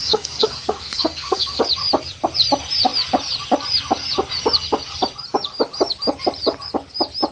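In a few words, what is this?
chicken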